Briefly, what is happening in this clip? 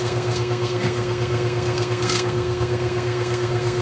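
Scattered light clicks and scratches of small screws and laptop parts being handled as the hard drive is screwed in, over a steady low hum.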